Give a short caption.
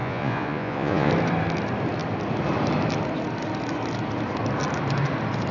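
Steady background din of a busy mall food court.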